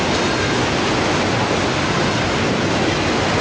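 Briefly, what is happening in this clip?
Steady, dense rushing noise of a fish-processing line on a ship: machinery, conveyors and running water blended together.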